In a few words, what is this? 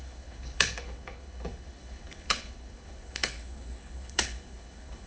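hand tools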